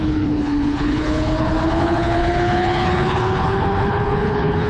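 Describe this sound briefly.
Sport bike engine running at sustained high revs, its pitch drifting slowly up and down with the throttle, over a steady rush of wind noise.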